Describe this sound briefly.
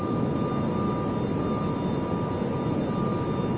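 Steady engine and air noise inside the cabin of a high-wing airliner descending to land.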